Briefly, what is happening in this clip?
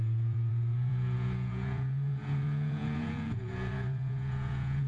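Triumph Speed Triple 1050's inline three-cylinder engine under hard acceleration.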